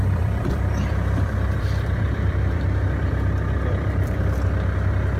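Excavator's diesel engine idling with a steady low hum while it holds a suspended tank, with one short knock just under a second in.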